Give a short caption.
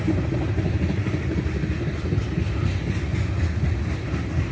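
Train rolling past: a steady rumble with rapid, continuous clicking of wheels over the track.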